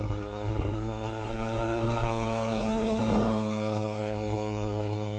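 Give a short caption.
Stinger 26cc two-stroke gas engine of a radio-controlled Beechcraft Staggerwing biplane model in flight, making a low pass.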